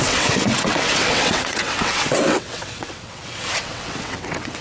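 Rustling clothing and seat and small bumps as a person climbs into a car's back seat. Near the end the rear door of the 2013 Kia Soul is pulled shut with one loud thud.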